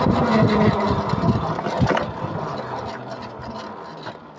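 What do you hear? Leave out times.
QS138 70H electric motor on a bike, run by a PMC field-oriented controller, whining as the bike pulls away.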